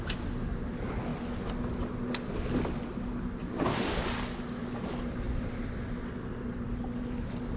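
A boat's motor humming steadily with wind rumbling on the microphone and water slapping the hull; a louder splash of water comes about three and a half seconds in.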